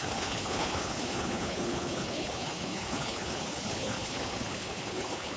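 Ocean surf: waves breaking and washing in over a rocky shore in a steady, dense rush.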